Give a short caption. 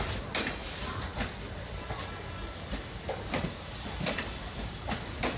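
Passenger coaches of an express train rolling past close by as it pulls out, steel wheels clacking sharply and irregularly on the rails over a steady low rumble.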